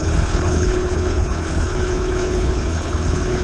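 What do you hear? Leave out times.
Honda Super Cub C125's 125 cc air-cooled single-cylinder four-stroke engine running steadily at cruising speed, heard from the handlebars with heavy wind noise on the microphone.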